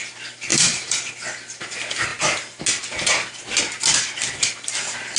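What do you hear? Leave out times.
A dog playing with a knotted rope toy on a hardwood floor: irregular sharp clicks and knocks of claws and the toy hitting the boards.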